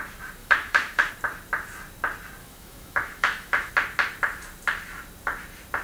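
Chalk tapping and scraping on a blackboard as it writes: a quick, irregular run of short taps in two bursts, with a short pause between them.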